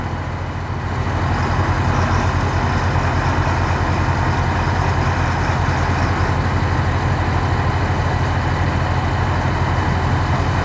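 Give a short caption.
Large tractor diesel engines running steadily under load, pulling a loaded sugarcane trailer through deep mud, with a low even pulsing.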